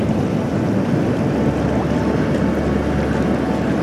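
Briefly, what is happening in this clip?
Small sea waves washing in over a pebble beach.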